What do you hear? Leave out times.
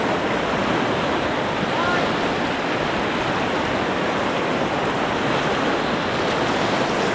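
Steady rush of white-water rapids around a whitewater kayak, with wind buffeting the camera microphone.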